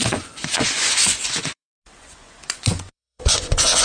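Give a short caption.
Pen writing on paper.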